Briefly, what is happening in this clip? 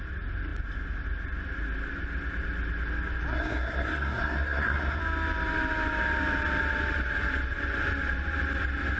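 Seagrave fire engine responding with its siren.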